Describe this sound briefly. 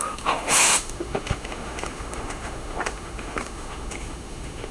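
Close-miked chewing and wet mouth sounds of someone eating soft whipped-cream chocolate sponge cake, with scattered sharp clicks and a metal fork cutting into the cake.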